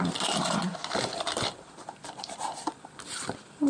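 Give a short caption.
Paper being handled, cut with scissors and pressed down by hand: scattered light taps, clicks and rustles.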